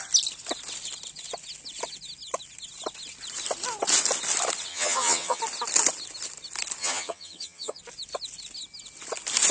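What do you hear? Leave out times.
Chickens feeding together: a rooster and hen clucking and calling while chicks peep.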